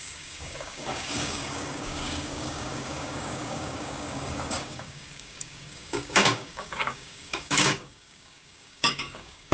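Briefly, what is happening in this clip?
Ramyun broth simmering and bubbling in a thin aluminium pot on a gas burner, with scattered clicks and taps of utensils against the pot.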